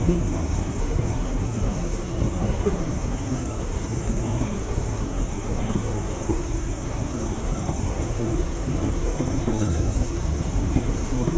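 Steady running rumble of an electric commuter train moving along the track, heard from inside the carriage.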